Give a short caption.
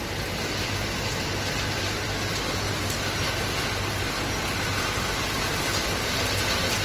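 Heavy rain falling steadily on leafy trees and a wet rooftop terrace, an even, unbroken hiss.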